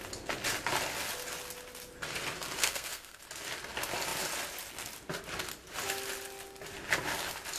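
Snails in their shells being stirred with a wooden spoon in a pot of boiling water. The shells clatter and scrape against each other and the metal pot in repeated swells.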